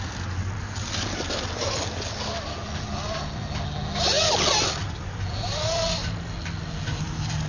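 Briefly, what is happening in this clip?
RC4WD Bully 2 rock crawler's dual brushed motors and drivetrain whirring in short bursts as its tyres scrabble on rock.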